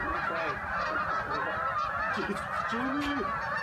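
A large flock of Canada geese honking in flight: a dense, continuous chorus of many overlapping honks, with a few lower, stronger calls standing out in the second half.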